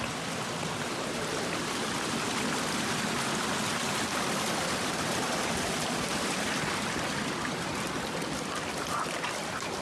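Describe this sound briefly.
Mountain creek rushing over rocks.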